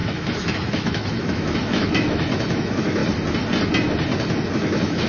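Train rolling steadily past, a continuous rumble with the quick clickety-clack of wheels over track joints.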